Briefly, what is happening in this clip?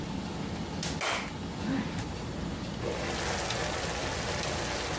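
Stir-fried noodles sizzling in a frying pan with a steady hiss.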